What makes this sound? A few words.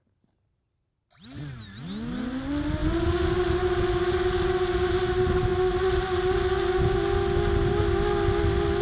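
drone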